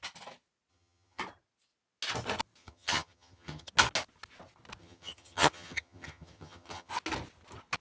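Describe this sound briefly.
Woodworking clamps being handled and tightened on a glue-up: a quick string of sharp clicks and knocks of clamp parts against wood and metal.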